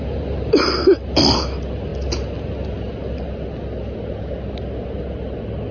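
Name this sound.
cough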